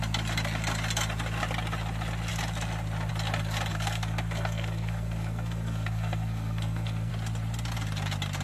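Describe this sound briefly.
Yanmar YTB800 mini excavator's diesel engine running under working load, its pitch dipping and rising several times as the hydraulics dig and swing.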